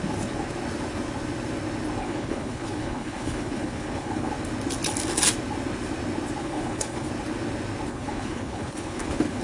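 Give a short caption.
Brief rustles and crackles of adhesive tape being handled and pressed onto a gauze dressing.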